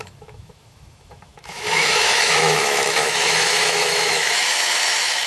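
Hammer drill with a 1/2-inch masonry bit boring an anchor-bolt hole into concrete, starting about one and a half seconds in and running steadily, easing off near the end.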